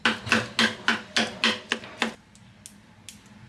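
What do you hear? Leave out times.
Kitchen prep sounds.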